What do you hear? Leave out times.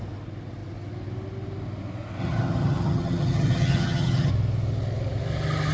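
Motorcycle engines passing one after another through a hairpin bend, their pitch rising and falling as the riders ease off and accelerate out of the curve. Three abrupt cuts break the sound into separate passes.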